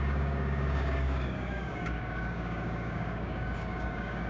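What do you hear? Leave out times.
Lamborghini farm tractor's diesel engine running steadily under load as it drives along a muddy forest track pulling a trailer of logs.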